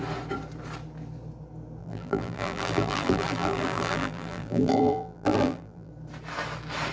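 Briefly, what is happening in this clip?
Dishes being washed by hand at a kitchen sink.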